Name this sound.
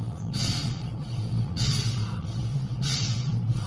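breathing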